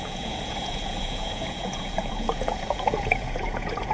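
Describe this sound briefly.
Scuba diver breathing through a regulator underwater.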